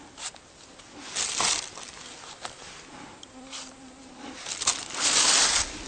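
A person moving through forest-floor litter, with scattered rustles and crunches, the loudest about five seconds in. An insect buzzes in a low hum for about a second near the middle.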